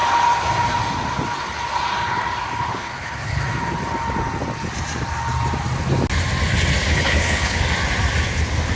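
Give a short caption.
Hurricane wind and rain, with traffic hissing past on a wet highway.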